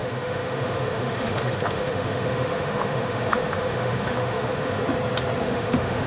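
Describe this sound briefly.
A pot of coconut-milk stew bubbling steadily on the stove while it is stirred with a ladle. Small clicks and pops run through it.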